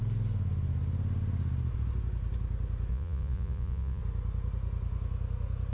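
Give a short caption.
Off-road vehicle engine running under changing throttle on a rough trail, its note rising and falling, with some clatter.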